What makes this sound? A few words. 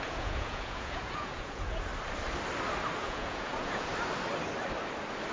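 ocean surf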